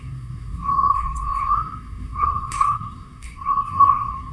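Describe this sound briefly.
Whistling.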